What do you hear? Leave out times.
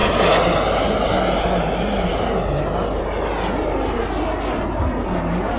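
RC model jet (an F-104 Starfighter replica) flying past.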